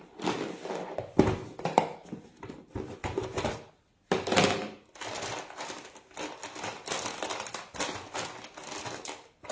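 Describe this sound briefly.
Art materials being handled and rummaged through on a table: irregular clicks, knocks and rustling, with a few louder knocks.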